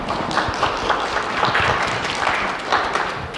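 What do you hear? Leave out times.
A roomful of people sitting down and moving about: rustling, shuffling and footsteps with many small knocks.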